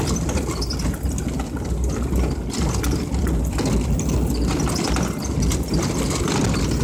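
Vehicle driving over a rough dirt road, heard from inside the cabin: a steady low rumble of engine and tyres with constant clicks and rattles from the bumpy track, louder about six and a half seconds in.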